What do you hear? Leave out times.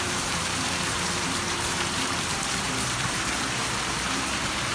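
Water splashing steadily from garden fountains: rows of small water jets and a stone bowl fountain.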